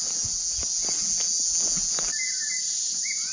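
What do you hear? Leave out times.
A steady, high insect buzz of crickets or cicadas throughout.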